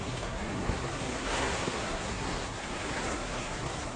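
Small sea waves washing and splashing in among shoreline rocks, a steady rush of water that swells a little about one and a half seconds in.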